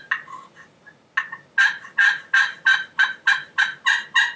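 H.S. Strut Lil' Deuce double-sided glass turkey pot call worked with a wooden striker, making hen yelps. A few scattered notes come first, then a steady run of about ten yelps at roughly three a second.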